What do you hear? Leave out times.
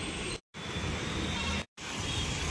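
Busy city road traffic running steadily.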